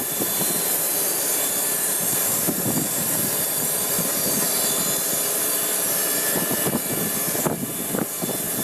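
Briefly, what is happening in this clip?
Electric band sawmill with an 11 kW main motor running its blade through a large log, a continuous loud rasping whine of the band saw cutting wood.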